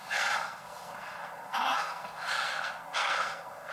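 A man breathing hard right at the microphone, about three deep breaths a second and a half apart, the middle one a short voiced gasp: the excited, adrenaline-charged breathing of a hunter who has just shot a buck.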